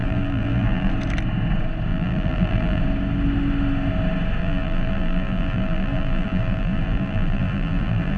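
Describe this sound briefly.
A John Deere X728 garden tractor's engine runs steadily while it drives carrying a log in its front grapple, heard close up from the hood. A few light knocks come through.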